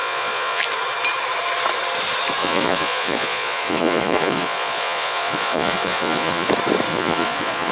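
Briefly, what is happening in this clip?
Rice stalks being cut by hand with a sickle at the field edge: irregular crisp cutting and rustling of dry straw.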